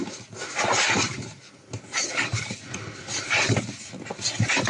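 Paper pages of a colouring book being turned one after another, a soft papery swish about once a second.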